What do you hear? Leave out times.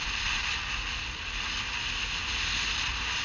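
ATV engine running steadily as the quad is ridden along a dirt track, mixed with wind rumbling on the microphone.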